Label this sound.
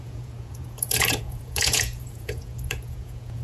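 pouring water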